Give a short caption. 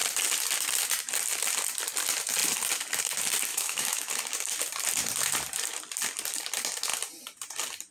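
A plastic foil Hot Wheels Mystery Models blind bag being handled and squeezed in the hand, crinkling continuously.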